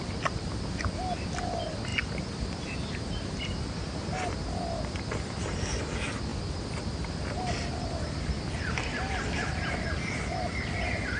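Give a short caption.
Birds and insects calling: a steady high insect drone under repeated short bird calls.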